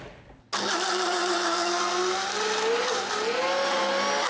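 Alton commercial smoothie blender running after a brief gap, blending a yogurt-and-ice drink that is already a smooth slush. Its motor whine drifts slightly up and down, then falls as the motor is switched off and winds down near the end.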